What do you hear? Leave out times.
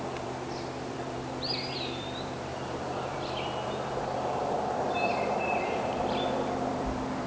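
Songbirds singing in spring woodland.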